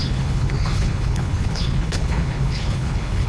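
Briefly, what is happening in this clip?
Outdoor ambience: a steady low rumble with scattered faint clicks and rustles, and faint short chirps now and then.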